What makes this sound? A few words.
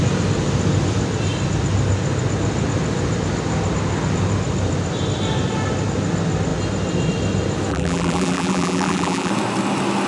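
background noise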